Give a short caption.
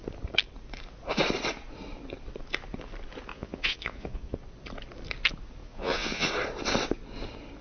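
Close-miked mouth sounds of eating soft frosted sponge cake off a spoon: wet lip smacks and chewing clicks, with a few longer breathy sounds.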